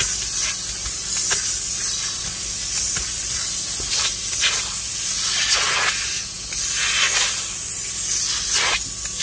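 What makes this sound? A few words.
upholstery extractor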